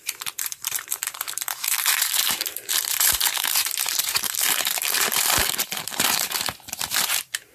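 A baseball card pack's wrapper being crinkled and torn open by hand: scattered crackles at first, then a dense run of crinkling and tearing from about a second in that thins out near the end.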